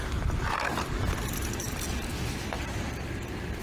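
Hands handling a crankbait and fishing line while tying it on: faint handling noise over a low, steady outdoor rumble, with one short click about two-thirds of the way through.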